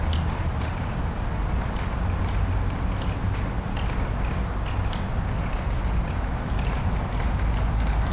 Lithuania, Vilnius, rain on fence
Vilnius district municipality, Lithuania